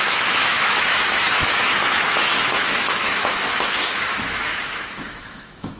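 Theatre audience applauding, a dense patter of many hands clapping that dies away about four and a half seconds in.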